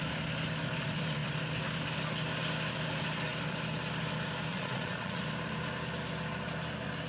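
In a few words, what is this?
wood chipper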